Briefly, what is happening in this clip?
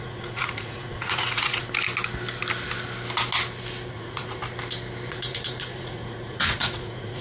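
Irregular small plastic clicks and taps from a toy being handled and fiddled with.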